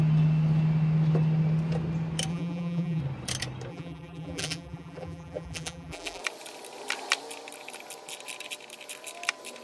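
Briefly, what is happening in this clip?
Socket ratchet clicking in short runs as a 17 mm oil drain plug is worked loose on a BMW oil pan.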